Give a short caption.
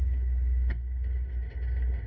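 Polaris RZR 1000 side-by-side's parallel-twin engine heard from inside the open cab while crawling over rocky ground, its pitch rising and falling as the throttle is worked.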